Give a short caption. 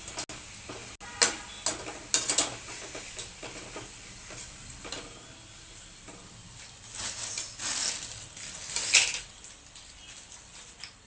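Fryums deep-frying in hot oil in a small wok: a steady run of light crackles and ticks.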